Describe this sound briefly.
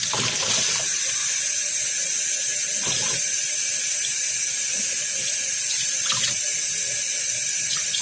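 Kitchen tap running steadily into a basin of soapy water while soaked sponges are squeezed and wrung under the stream, with several louder squelches and splashes.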